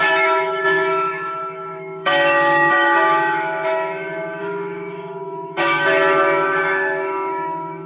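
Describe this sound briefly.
Four smaller bells of a five-bell church peal in C, swung full circle on wheels in a distesa. Their clappers strike again and again in an uneven, overlapping stream, each strike ringing on under the next.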